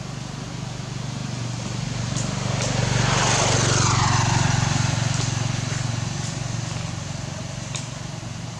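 A motor vehicle passing by: a low engine drone grows louder to a peak about four seconds in, with a falling rush of hiss as it goes past, then slowly fades away.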